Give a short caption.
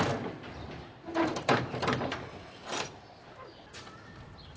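Metal doors and inner gates of a Provan Classic livestock trailer clanking and banging as sheep are shut in. Several separate knocks and clatters.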